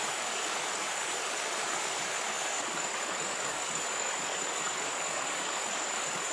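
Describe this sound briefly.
Steady rushing of a flowing stream over rocks, changing abruptly in level and tone a few times as clips are cut together.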